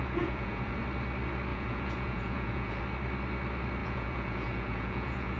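Amana packaged window air conditioner running steadily: a constant compressor hum with even low tones under the fan's air noise.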